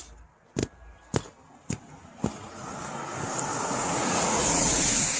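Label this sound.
passing car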